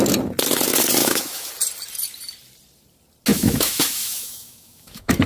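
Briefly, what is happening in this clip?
Powder-filled balloons dropped onto paving slabs and bursting on impact. A few sharp knocks come first.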